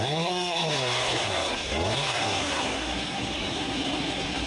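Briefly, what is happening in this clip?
Gas chainsaw on a homemade guillotine cutting stand.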